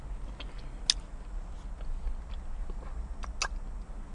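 Close-miked chewing of a chicken salad sandwich, with a few sharp wet mouth clicks about a second in and again a little past three seconds.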